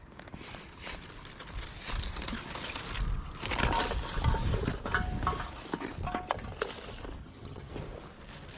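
Crinkling and rustling of plastic litter being dragged out of a gap between concrete slabs, with irregular scrapes and knocks against the concrete; busiest about three and a half to six and a half seconds in, with a few brief squeaks.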